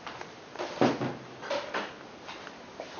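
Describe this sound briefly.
Handling noise: irregular clicks, scrapes and rustles as the camera is moved and fumbled.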